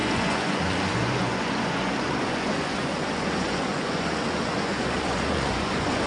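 Steady rushing of whitewater through a river rapid, a breaking wave close by.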